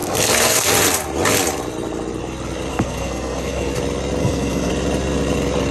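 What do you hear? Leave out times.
String trimmer cutting through overgrown groundcover and grit along a path's timber edging.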